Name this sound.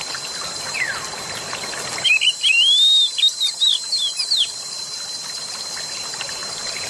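songbird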